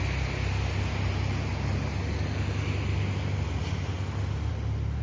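Steady surf and wind noise: a constant low rumble with a light hiss above it, without breaks.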